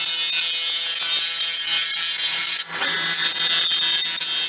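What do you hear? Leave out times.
Turning gouge cutting the inside of a spinning silver maple burl bowl on a Nova Galaxi DVR lathe: a steady shearing hiss of wood being cut, over the lathe's hum.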